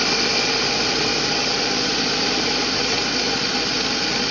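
Ninja Pro System 1100 food processor running steadily on its blend setting, its blades chopping a full bowl of onion and fresh green spices into a coarse paste.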